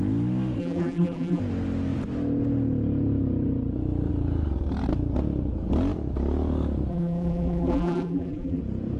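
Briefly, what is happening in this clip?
Sport quad engine revving up and falling back again and again as it is ridden hard along a bumpy dirt trail, with clattering knocks from the rough ground.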